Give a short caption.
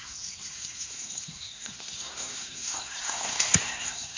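Birds chirping and calling over and over in the background, with a few louder short rustling bursts from elephants grazing in the long grass right beside the microphone.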